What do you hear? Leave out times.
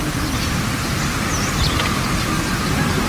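Outdoor field ambience: a steady low hum, perhaps a distant motor, under faint bird chirps.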